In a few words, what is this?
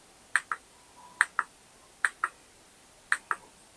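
headphone button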